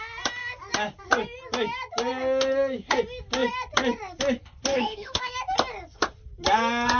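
Hands clapping a steady beat, about two claps a second, with a voice singing along over the claps.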